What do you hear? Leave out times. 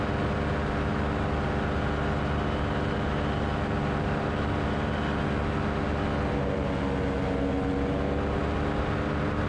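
Engine running steadily and loud.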